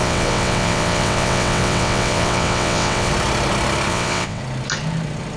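Small gasoline engine running the Keene PHP500 water pump, a steady hum, with the pump deadheaded and pressure pegged past its 60 psi gauge. The sound cuts off abruptly about four and a half seconds in, leaving a quieter background with a single click.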